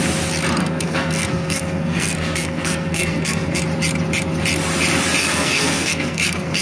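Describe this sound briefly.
Ratchet wrench clicking in quick runs, working a fastener on a replacement truck starter, after rustling from gloved hands around the starter. A steady faint hum runs underneath.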